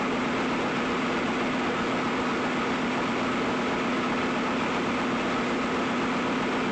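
Ski boat's carbureted Thumper Power (IMCO) marine engine running steadily at idle, after repairs to its freeze plug, motor mount and power steering hose; the owner judges that everything seems to be okay.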